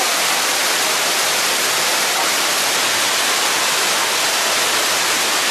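Artificial waterfall on a rockwork aquarium display, water pouring steadily with an even, loud hiss.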